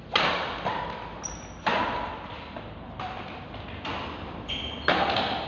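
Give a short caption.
Badminton rackets striking the shuttlecock in a doubles rally: a series of sharp hits with echo from the hall.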